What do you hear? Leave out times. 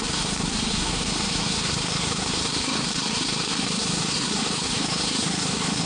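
A highbanker's 1.5-horsepower pump motor running steadily at a constant speed.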